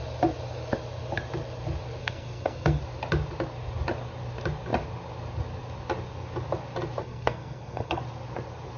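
A metal spoon tapping and scraping against a mixer jar, working thick ground masala paste out into a pressure cooker: irregular light clicks and taps, over a steady low hum.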